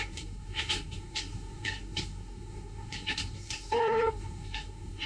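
Domestic cat giving one short, level meow about four seconds in, asking to be fed. The tail of a previous meow cuts off right at the start, and faint clicks fall in between.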